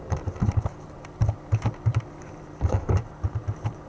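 Typing on a computer keyboard: a quick, irregular run of keystroke clicks, some in fast clusters.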